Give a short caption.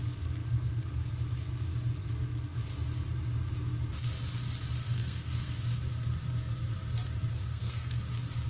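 Seafood sizzling on a teppanyaki steel griddle, with scattered taps and scrapes of metal spatulas.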